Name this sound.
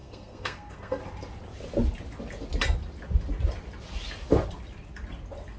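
water fountain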